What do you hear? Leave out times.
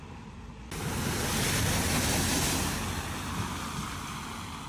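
Cars driving through a flooded ford, water splashing off their wheels over engine noise, in several short clips that cut abruptly from one to the next.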